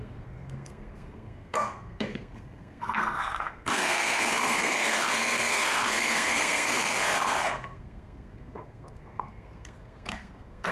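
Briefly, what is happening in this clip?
Electric hand blender with a mini chopper jar chopping fresh spinach leaves in short pulses.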